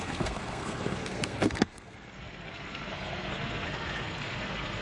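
Fountain jets splashing into their basin, a steady rushing of water. A couple of sharp clicks come about one and a half seconds in, after which the rush drops briefly and then evens out.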